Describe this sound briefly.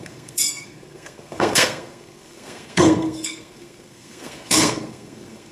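Throwing knives hitting a wooden target.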